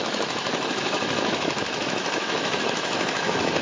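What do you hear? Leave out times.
Rice transplanter's small engine running steadily with a rapid clatter as it works through a flooded paddy.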